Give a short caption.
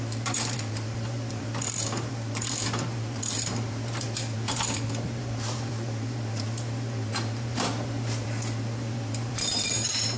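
Hand ratchet clicking in short strokes while tightening the bolts that hold a slide-hammer adapter plate to a rear wheel hub.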